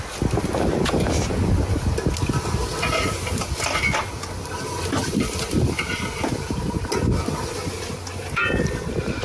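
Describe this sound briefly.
Clinks and knocks of metal cooking pots and a steel lid.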